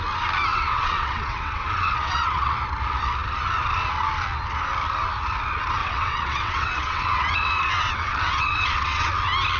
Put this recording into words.
Arasaki Crane Centre ... Izumi ... calls and flight calls from white naped cranes and hooded cranes ... cold sunny windy ... background noise ... Telinga ProDAT 5 to Sony Minidisk ... wheezing whistles from young birds ...